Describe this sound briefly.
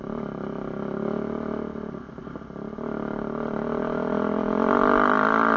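Enduro dirt bike engine under the rider.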